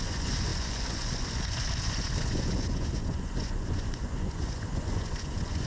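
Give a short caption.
Storm of heavy wind-driven rain pelting the car's windshield and body, heard from inside the car, with strong wind buffeting. It is a loud, steady roar that swells and eases a little in gusts.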